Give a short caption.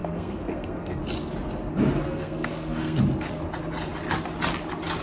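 A person chewing a hard dog treat with mouth closed: faint, irregular crunches and clicks.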